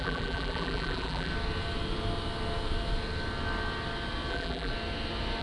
Beigan Township, Taiwan - Small reservoirs
Small reservoirs, next to the Water purification plant, Sound of the waves
馬祖列島 (Lienchiang), 福建省 (Fujian), Mainland - Taiwan Border, 13 October 2014